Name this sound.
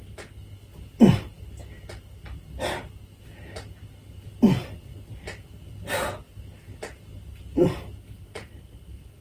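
breathing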